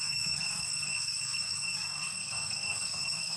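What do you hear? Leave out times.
Steady, high-pitched insect drone holding one ringing pitch, over a low rumble and faint rustling.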